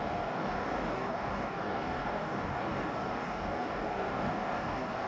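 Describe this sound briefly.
Electric motor and propeller of a Volantex Ranger G2 FPV plane running steadily at cruise power, a constant drone over rushing wind, heard through the onboard camera's microphone.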